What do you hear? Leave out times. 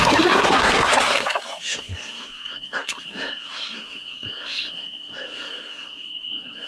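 Hooked smallmouth bass splashing at the surface beside the canoe as it is landed by hand.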